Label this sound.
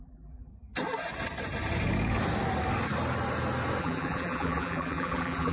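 generator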